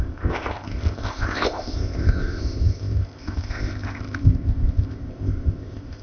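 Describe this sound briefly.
Wind rumbling on the microphone over shallow, rippling water.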